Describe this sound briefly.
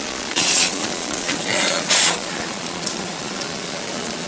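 Bacon-wrapped, battered candy bars deep-frying in hot grease in a frying pan.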